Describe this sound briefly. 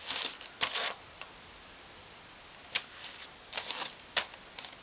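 Newspaper crackling and rustling in short, irregular bursts as a cat paws, bites and tears at it.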